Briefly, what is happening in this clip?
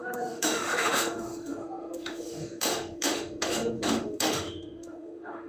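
Metal spatula scraping and knocking against a metal kadai while stirring thick mutton curry.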